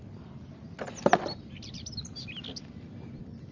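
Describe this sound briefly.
Small birds chirping.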